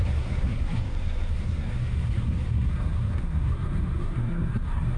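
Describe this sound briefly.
Cessna 150 Aerobat's four-cylinder engine and propeller running steadily while the plane rolls on the ground, heard with wind noise on the camera.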